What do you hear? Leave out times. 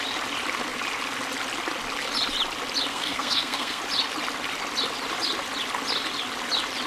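Steady rush of running water, like a trickling stream.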